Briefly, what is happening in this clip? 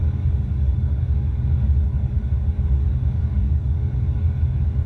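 Steady in-cockpit drone of an Evektor SportStar's Rotax 912 engine and propeller in cruise flight: an even low rumble with a few faint steady tones above it.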